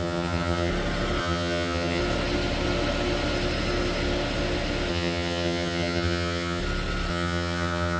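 2012 Toyota Prius hybrid idling at a standstill, heard from beneath the car: a steady hum with a few faint steady whine tones over it.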